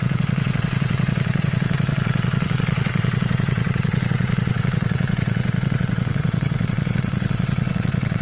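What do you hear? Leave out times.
Ducati Panigale V4's V4 engine idling steadily.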